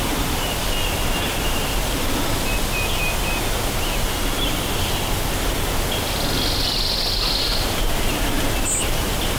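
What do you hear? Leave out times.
Low wind rumble on the microphone.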